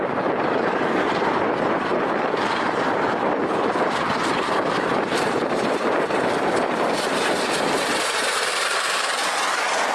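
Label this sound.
steam train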